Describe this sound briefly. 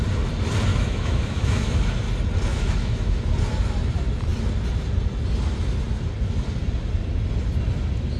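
Freight train of covered hopper cars rolling past: a steady low rumble of steel wheels on rail, with scattered clicks and clacks from the wheels and couplers.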